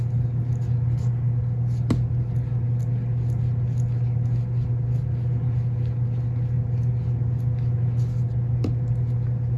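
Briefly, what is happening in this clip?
Steady low hum of a room or small machine, with faint scattered ticks.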